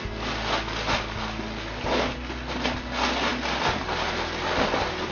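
Sheets of packing paper rustling and crinkling in quick, irregular bursts as they are pulled, folded and pressed around china plates to wrap them.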